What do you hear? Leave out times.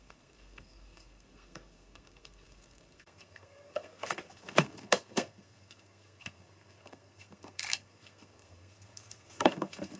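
Juice poured from a centrifugal juicer's plastic jug into a glass, with light clicks and knocks of the plastic parts being handled. Later a cluster of sharper plastic clicks and knocks comes as the juicer is taken apart.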